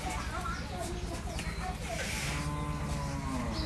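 Jersey cattle mooing: one long call starting about two seconds in and lasting about two seconds, its pitch rising slightly and then falling.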